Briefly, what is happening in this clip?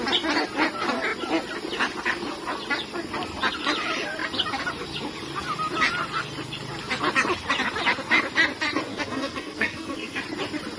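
A flock of domestic ducks quacking in a noisy, overlapping chorus as they crowd around scattered feed.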